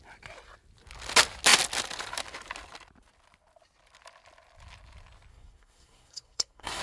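Crisp tortilla chips crinkling and crunching as they are handled on a wooden board and cooked ground beef is scraped onto them, loudest about a second in and again near the end, with a single sharp tap just before that.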